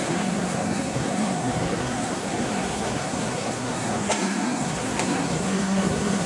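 Air-conditioned passenger coaches of the Howrah Rajdhani Express rolling slowly past a platform: a steady low hum over an even rumble, with a couple of sharp clicks.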